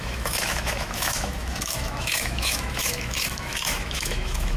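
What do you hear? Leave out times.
A golden retriever puppy biting and chewing crisp napa cabbage leaves.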